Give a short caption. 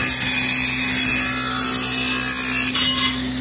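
Bench grinder's abrasive wheel grinding a steel cleaver blade. A harsh rasping grind sounds each time the steel is pressed to the wheel and drops away when it is lifted, over the grinder motor's steady hum.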